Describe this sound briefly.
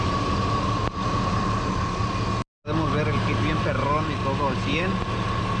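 2002 Chevrolet Silverado pickup's engine idling steadily under the open hood, with a steady high whine over the idle.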